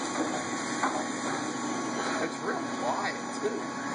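Daewoo Lynx 200LC CNC lathe running with its hydraulic unit on: a steady, very quiet machine hum.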